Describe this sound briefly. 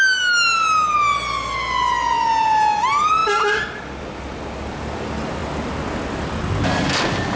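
Scania fire engines' sirens.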